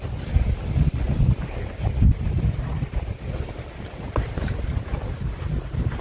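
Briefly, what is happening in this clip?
Wind buffeting the microphone in uneven low gusts.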